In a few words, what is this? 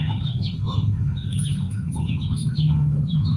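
rooster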